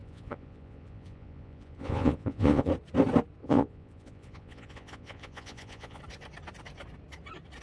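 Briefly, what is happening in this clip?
Metal parts and tools being handled in a workshop.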